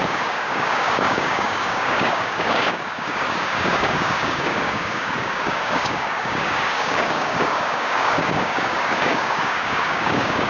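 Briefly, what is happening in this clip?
Steady road traffic noise from cars passing in the lanes alongside, mixed with wind on the microphone, with a few brief louder swells.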